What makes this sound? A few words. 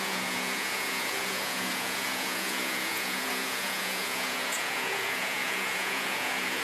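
machine hum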